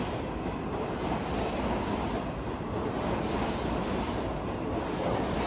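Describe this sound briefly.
Kawasaki R188 subway train running slowly past on the tracks, a steady rumble of wheels and motors with faint wheel squeal that glides in pitch.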